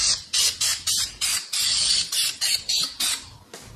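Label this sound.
spray paint can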